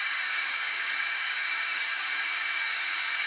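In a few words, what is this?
gas torch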